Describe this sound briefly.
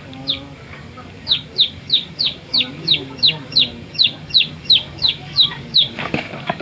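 Baby chick peeping in distress while caught in a python's coils.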